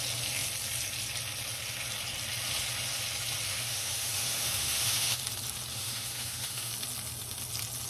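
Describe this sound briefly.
Floured chicken cutlets sizzling as they pan-fry in oil and butter in a frying pan.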